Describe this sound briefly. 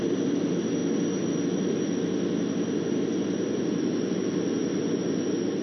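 Van's RV-12's Rotax 912 four-cylinder engine and two-blade propeller running steadily in flight, heard inside the cockpit.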